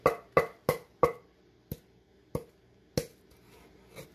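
Wooden pestle pounding smoked ehuru (traditional nutmeg) seeds and a fresh pepper in a mortar: sharp knocks, four quick strokes about three a second, then three slower, spaced strokes and a faint last one.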